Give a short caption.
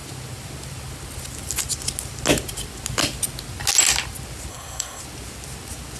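Plastic caps being pulled off small lipstick tubes.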